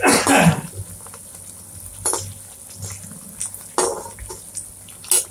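A perforated steel spatula scrapes and taps against a kadai while bread rounds deep-fry in oil, with a faint sizzle of the oil. There is a scrape in the first second and a few sharp clinks after it, the loudest near the end.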